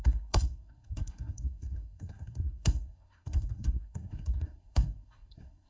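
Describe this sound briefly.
Typing on a computer keyboard.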